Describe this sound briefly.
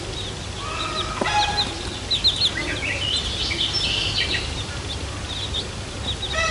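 A brood of chicks peeping constantly in short, high notes.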